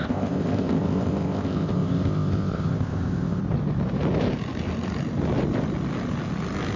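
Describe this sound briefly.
Several small motorcycle and mini bike engines running together, the exhaust notes rising and falling again and again as the riders rev and back off the throttle.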